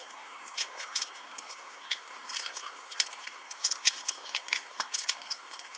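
A bicycle being ridden, with irregular sharp clicks and ticks over a faint steady hiss.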